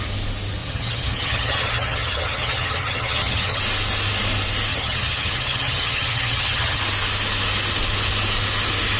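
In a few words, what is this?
frying food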